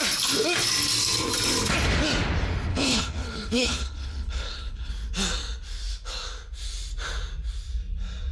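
A sharp thud about two seconds in, then a person's hard, gasping breaths about two a second that slowly fade, over a low rumble.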